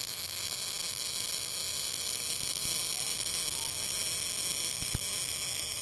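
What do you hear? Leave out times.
Tenya Smart MIG 265 MIG welder's arc running one continuous bead along an inside corner of thin sheet steel: a steady, even hiss-crackle with no break.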